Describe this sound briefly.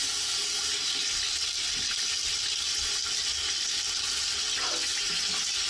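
Water running steadily.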